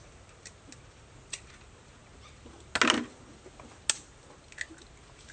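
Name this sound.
egg cracking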